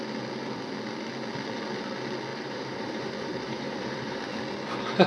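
Gas-cartridge blowtorch burning steadily with an even hiss.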